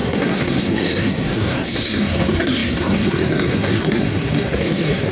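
Freight train boxcars rolling past at a road crossing, a steady rumble of wheels on rail.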